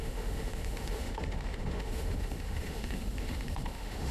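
Wind buffeting a bike-mounted camera's microphone over the low rumble and rattle of a cyclocross bike riding across grass, with two brief pings.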